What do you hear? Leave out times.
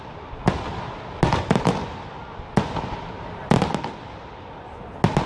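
Aerial firework shells bursting overhead.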